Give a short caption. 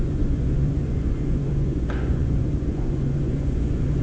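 Steady low hum with a rumble beneath it, unbroken throughout, with a handful of faint clicks and light knocks.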